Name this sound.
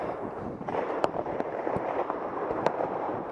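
rifle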